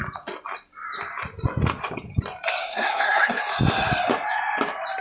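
Close-mic chewing and biting of a red bar: a string of soft, bassy mouth thumps and crunches. In the second half a steadier, higher-pitched sound runs under the chewing.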